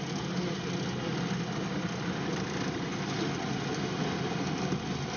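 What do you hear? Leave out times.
Engine of a modified UAZ off-road 4x4 running steadily as the vehicle drives along.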